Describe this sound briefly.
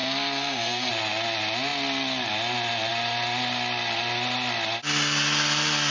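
Chainsaw running under load as it cuts into the trunk of a large horse chestnut at its base, its engine note wavering as the chain bites.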